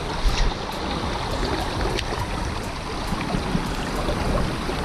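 Steady rushing noise of river water flowing over rocks, with wind rumbling on the microphone. A few short sharp clicks and knocks from handling the rod and reel, about half a second in and again after two seconds.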